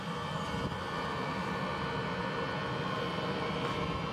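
Eberspacher diesel night heater running without an exhaust silencer: a loud, steady rushing drone with high whining tones over it. The owner likens it to a jet airliner taking off.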